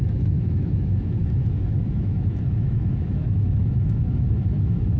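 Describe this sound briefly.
Cabin noise of a Boeing 777-300ER on approach: a steady, loud low rumble of its engines and the airflow around the airliner, heard from inside the cabin, with a few faint steady tones above it.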